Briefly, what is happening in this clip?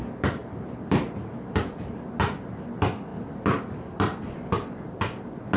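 Soccer ball juggled with bare feet.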